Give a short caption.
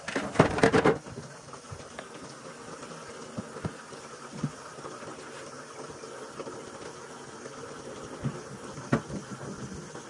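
Scattered plastic clicks and knocks as refrigerator door bins and shelves are handled.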